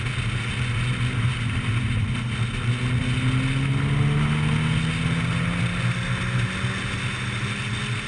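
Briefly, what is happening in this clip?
Wind rushing over a motorcycle-mounted action camera at highway speed, with a sport bike's engine rising in pitch several times as it accelerates.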